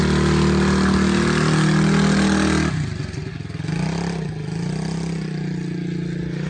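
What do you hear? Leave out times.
Small pit bike engine revving and pulling through its gears, its pitch climbing several times and dropping back at each shift or let-off.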